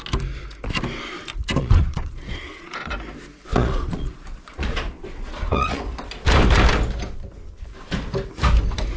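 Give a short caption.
Old wooden hut door being opened and banged shut: an irregular run of knocks, thuds and rattles.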